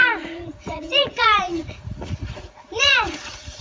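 A young child's voice calling out three times in short, high cries that rise and fall in pitch.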